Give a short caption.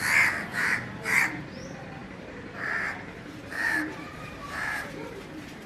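House crow cawing repeatedly at a cat as it harasses it: about ten caws in quick groups of three or four.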